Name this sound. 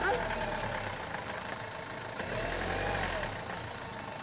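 van engine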